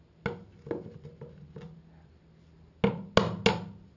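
A series of sharp knocks on a hard surface: a few lighter ones in the first two seconds, then three loud strikes in quick succession near the end, each with a short ring after it.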